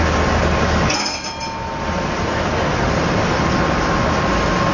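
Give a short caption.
Tatra T4D tram running along the track, heard from inside the car: steady rolling noise of steel wheels on rails with the running gear, with a faint steady whine.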